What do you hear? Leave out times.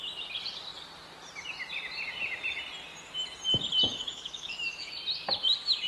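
Many small birds chirping at once, a dense chatter of quick, high chirps that goes on throughout.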